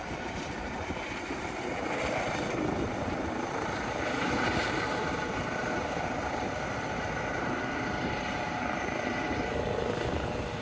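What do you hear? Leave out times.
Airbus H135 rescue helicopter lifting off and climbing away, its turbines and rotor running steadily at take-off power.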